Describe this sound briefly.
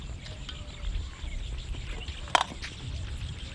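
Birds calling faintly over a steady low rumble.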